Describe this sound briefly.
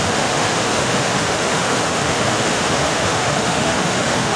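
Roaring River whitewater pouring over boulders at the Alluvial Fan waterfall: a loud, steady rush of falling and churning water.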